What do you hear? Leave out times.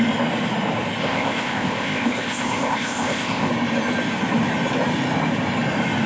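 Passenger train passing close by at a level crossing: a steady loud rumble and clatter of coach wheels on the track.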